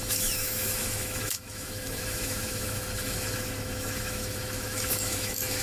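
Electric trolling motor running steadily, a low hum with a thin steady whine over it. One sharp knock about one and a half seconds in.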